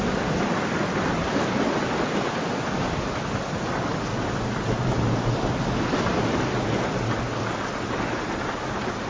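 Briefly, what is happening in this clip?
Thunderstorm: rain falling steadily, with thunder rumbling low and rolling in several swells that rise and fade.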